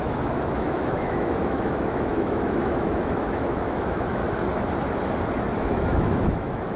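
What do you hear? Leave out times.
Boeing 747 freighter's jet engines running at low power as it taxis past, a steady broad rumble.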